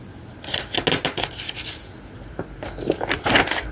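Glossy paper advertising flyers being handled and a page turned: two short clusters of crisp paper crinkling and rustling, about a second in and again near the end.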